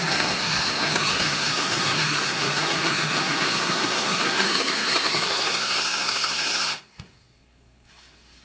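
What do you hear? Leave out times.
DeWalt cordless drill boring into steel railroad iron with a reground drill bit, cutting a rounded pocket.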